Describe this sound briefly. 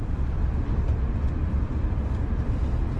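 Interior of a Tokaido Shinkansen bullet train in motion: a steady low rumble.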